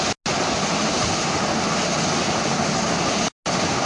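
A steady hiss of background noise with no speech in it. It cuts out abruptly to dead silence twice, for a moment just after the start and again near the end.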